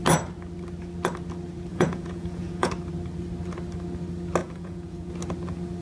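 A screwdriver turning a screw down into the ice maker's metal mounting bracket. One sharp click comes just after the start, then five fainter clicks roughly a second apart as the screw is tightened.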